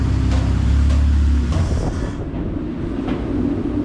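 Freshly rebuilt Honda K-series engine in a Civic EK Type R hatchback idling on a chassis dyno, a steady low rumble. About one and a half seconds in, it drops to a quieter, rougher rumble.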